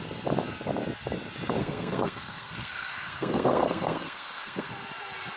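Wind gusting across the camera's built-in microphone, rumbling in irregular bursts, with the strongest gust about three and a half seconds in.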